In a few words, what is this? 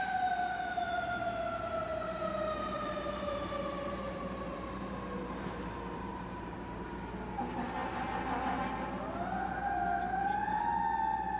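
siren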